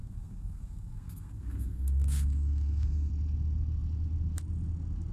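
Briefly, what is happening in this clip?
Car cabin noise while driving.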